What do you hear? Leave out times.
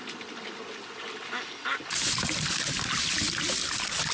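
Ducks quacking.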